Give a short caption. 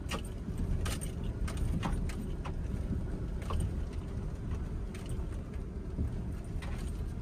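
4x4 pickup truck driving over a rocky dirt trail, heard from inside the cab: a steady low rumble of engine and tyres, broken by scattered sharp clicks and rattles as the truck jolts over stones.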